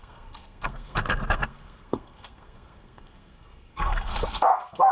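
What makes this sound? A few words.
dog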